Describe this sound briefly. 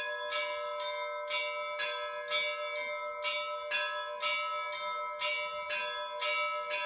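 Orthodox church bells ringing a zvon.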